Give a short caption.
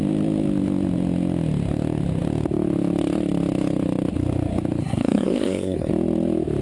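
Sport ATV engine being ridden hard, revving up and falling back again and again as the throttle opens and closes.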